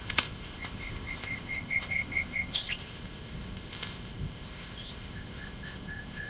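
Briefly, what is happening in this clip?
Birds calling.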